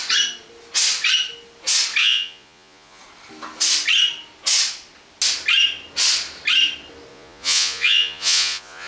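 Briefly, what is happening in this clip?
Pet parakeet calling loudly and repeatedly: a long string of short, sharp, shrill chirps and squawks with brief pauses between them.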